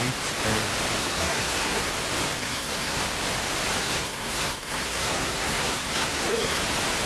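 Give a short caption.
Steady hiss and static of a weak FM broadcast signal, KBS Jeonju Radio 1 on 96.9 MHz received barely above the noise floor.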